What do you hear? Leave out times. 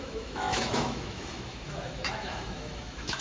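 Metal parts clinking and clattering as a pneumatic welding machine is loaded and cycled.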